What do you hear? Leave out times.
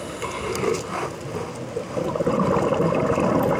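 Scuba regulator breathing underwater.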